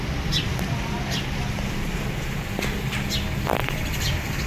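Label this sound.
kitten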